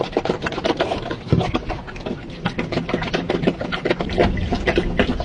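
A dog eating chunks of raw meat from a bowl: wet chewing and smacking, with a quick, irregular run of small clicks from teeth and tongue.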